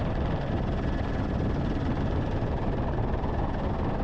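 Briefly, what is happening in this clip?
Helicopter in flight heard from inside the cabin: loud, steady rotor and engine noise with rushing air, and a faint thin high whine held over it throughout.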